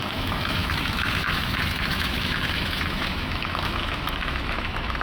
Sound effects > Vehicles
fiat punto
Car, field-recording, Tampere